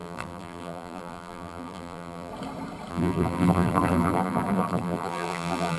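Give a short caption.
Scuba diver breathing through a regulator underwater.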